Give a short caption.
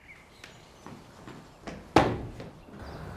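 A few faint taps.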